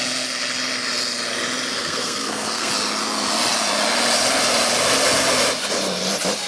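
Competition pulling tractor's engine at full power hauling the weight-transfer sled, loud and building to its peak about five seconds in, then dropping off sharply about five and a half seconds in as the throttle comes off at the end of a full pull.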